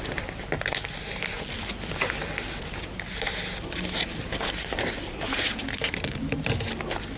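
Folded craft paper being pressed and creased by hand on a table: scattered crinkles and rustles, with a sharp crackle about half a second in.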